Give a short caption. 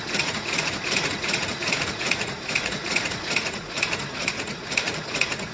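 Industrial boot stitching machine running, with a rapid, even mechanical clatter as it stitches through the leather welt and sole of a boot.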